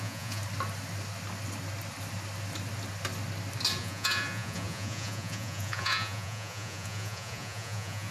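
Dried cooked rice (nasi kering) frying in hot oil in a metal wok, sizzling steadily. A slotted metal spatula scrapes and clinks against the wok a few times, twice around three and a half seconds in and once around five and a half seconds in.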